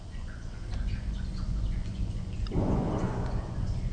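Plastic hose being pulled off the air-valve fitting on a manometer board: a few faint clicks, then a short rustling scrape about three seconds in, over a steady low hum.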